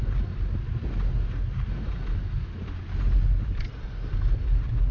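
Wind rumbling on the microphone of a bicycle-mounted action camera while riding over snow, with a small click about four seconds in.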